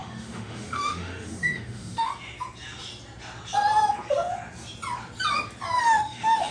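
Maltese dogs whining and yipping at a closed door: a run of short, high whimpers, many sliding down in pitch. This is the distress of dogs left behind while their owner has gone out with another dog.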